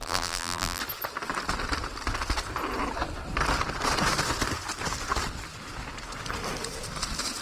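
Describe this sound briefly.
Mountain bike ridden fast down a rough trail: a dense, irregular clatter of the bike rattling over roots and rocks, with tyres on dirt. Wind buffets the helmet-mounted camera's microphone throughout as a low rumble.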